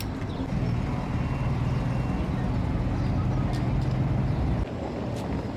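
A motor vehicle's engine running close by in street traffic: a steady low hum that builds about a second in and drops away about five seconds in. A single sharp click sounds right at the start.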